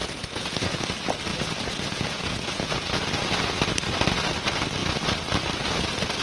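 Bulldog Fireworks Blue Fish ground fountain spraying sparks: a steady hiss full of fine crackles.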